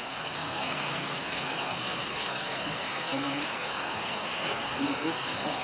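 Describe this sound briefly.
A rainforest insect chorus: a steady, high-pitched drone with a fast, even pulse.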